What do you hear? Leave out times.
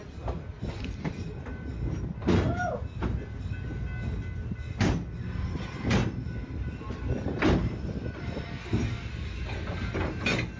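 A moving train heard from its open end platform: a steady low rumble of wheels on rail, broken by half a dozen sharp metal clanks and knocks from the couplings and running gear.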